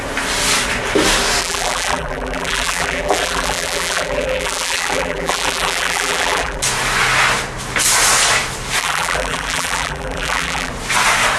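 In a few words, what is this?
grout float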